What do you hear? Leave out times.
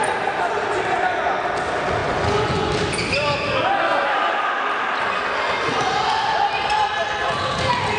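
A handball bouncing on a sports hall floor during play, with short knocks scattered throughout, over players' shouts and calls that echo in the hall.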